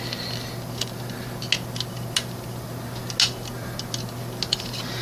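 A few sparse, irregular clicks of LEGO plastic parts being handled as the orange snowplow blade assembly is worked on, the loudest about three seconds in.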